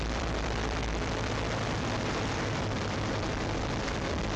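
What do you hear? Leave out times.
Light aircraft's engine and propeller running loudly, heard from inside the cockpit.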